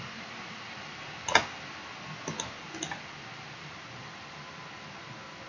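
Computer mouse clicking: one sharp click about a second in, then a few quick pairs of lighter clicks, over a faint steady hiss.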